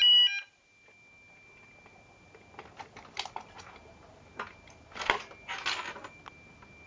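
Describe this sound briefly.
Fire alarm sounders, Roshnie units on a Gent Xenex system, set off from a manual call point.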